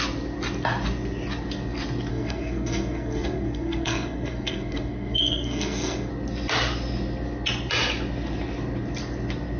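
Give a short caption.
Metal spoons clinking and scraping against plates and a glass bowl during a meal: a scattering of light, irregular clicks.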